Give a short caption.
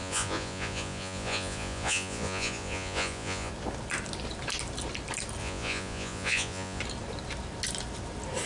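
Close-miked eating sounds: a person chewing.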